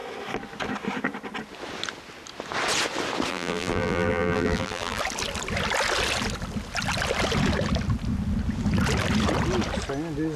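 Water sloshing and splashing around an angler's waders as he wades and reaches into a shallow river, in uneven bouts that grow louder from about two and a half seconds in.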